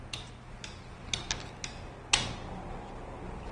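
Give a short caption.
A series of irregular sharp clicks and light knocks, about ten of them.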